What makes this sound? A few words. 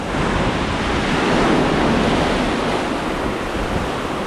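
ocean waves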